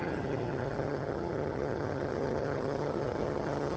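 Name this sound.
model aircraft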